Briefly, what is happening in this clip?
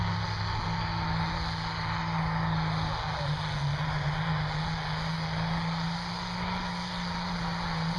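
Pulling tractor's engine run hard under load as it drags a weight-transfer sled, a loud, steady drone that wavers slightly.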